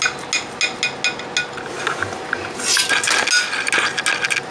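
Steel kitchen knife clinking against a glass serving dish while cutting through a soft chocolate cake, light clicks about four a second. Near the end comes a louder, denser run of scraping and clinks as the blade slides along the glass under a slice.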